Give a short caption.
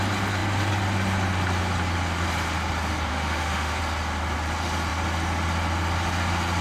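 Heavy diesel engines of earthmoving machinery running under load with a deep, steady note, which rises and falls a few times as the throttle changes.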